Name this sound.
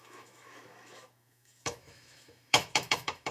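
spoon in pot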